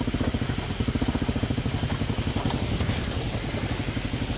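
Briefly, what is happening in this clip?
Quad bike (ATV) engine running steadily as it is ridden.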